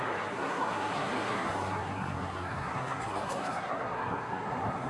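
Road traffic: cars driving past with engine hum and tyre noise, the low hum of one vehicle strongest about one and a half to two and a half seconds in.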